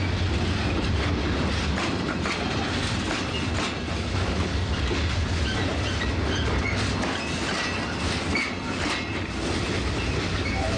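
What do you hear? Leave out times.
Freight train of covered wagons rolling past close by: a steady, loud rumble of steel wheels on rail, with a running clickety-clack as the wheelsets cross the bolted rail joints.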